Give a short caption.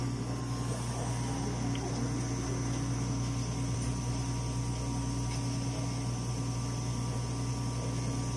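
Steady low hum of a Dimension RxL clinical chemistry analyzer running.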